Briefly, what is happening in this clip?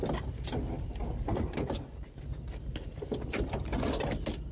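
Irregular knocks, clanks and rattles of items and tie-downs being handled and set in place while a load is secured, over a steady low hum.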